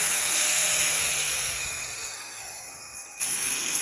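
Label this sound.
angle grinder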